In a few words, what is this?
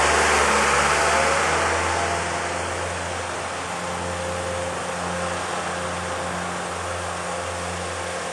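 vehicle engine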